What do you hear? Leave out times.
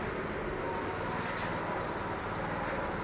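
A machine running steadily.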